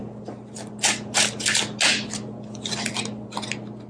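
Tarot cards being handled on a table: a series of short, irregular papery scrapes and swishes as a card is laid down and the next one is drawn from the deck.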